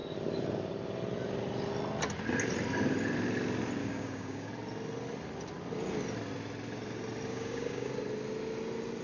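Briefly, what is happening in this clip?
Motorcycle engine, a Yamaha Ténéré 700 parallel twin, running at low speed through a parking area, its pitch rising and falling as the throttle opens and closes.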